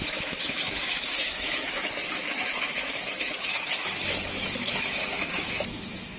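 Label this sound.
rushing noise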